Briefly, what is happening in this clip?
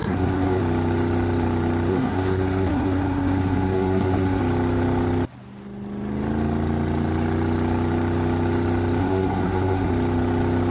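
Motorboat engine running steadily at cruising speed, a constant hum.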